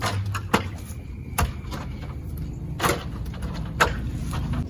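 Four sharp knocks and clanks, about a second apart, from a fiberglass extension ladder being set against the roof edge and climbed, over a steady low hum.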